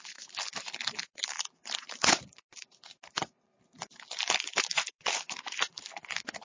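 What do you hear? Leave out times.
Crinkly plastic-foil wrapper of a trading-card pack rustling and crackling as it is handled and opened, along with cards being shuffled, in two long stretches of crackling with a short pause between them.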